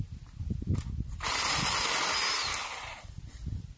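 Rustling of brush and leaves, with irregular low thuds and rumbling. About one and a half seconds in, a louder hiss of rustling swells up suddenly and fades after almost two seconds.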